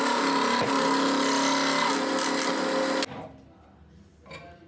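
Bench scroll saw running steadily while cutting a melamine board, then cutting off suddenly about three seconds in. A few faint clicks follow as the piece is handled.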